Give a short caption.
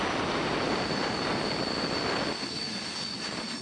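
Diesel-hauled passenger train approaching and running past close by. The rail noise grows steadily louder.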